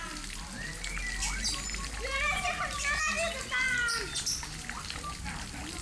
Sunday early afternoon, outside restaurant ambience, kids playing
(Sony PCM D50, DPA4060)